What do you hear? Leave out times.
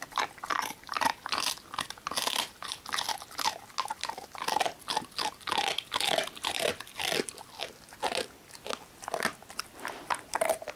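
A Labrador retriever mix dog crunching and chewing a duck neck bone treat.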